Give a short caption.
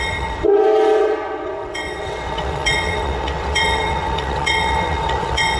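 A grade-crossing bell rings steadily while a GE Dash 9-44CW diesel locomotive sounds its air horn in long blasts for the crossing.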